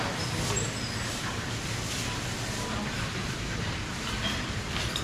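Steady low rumble of market-stall background noise, with a sharp click right at the start and a few faint ticks.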